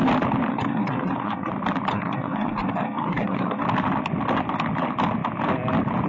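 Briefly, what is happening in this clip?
Loud wind buffeting a mountain-bike camera's microphone at riding speed, mixed with continuous rattling and knocking as the bike runs over a rough dirt trail.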